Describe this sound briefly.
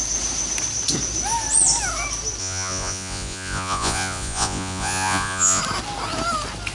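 Forest ambience: a run of short, arching chirp calls over a steady high-pitched drone.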